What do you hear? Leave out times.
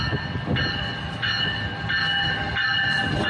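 New Jersey Transit train arriving. It opens with a short horn sound.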